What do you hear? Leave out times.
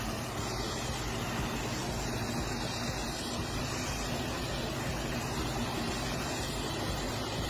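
Self-propelled forage harvester running steadily under load: a constant engine drone under a steady rushing noise as it chops crop and blows it out through its spout.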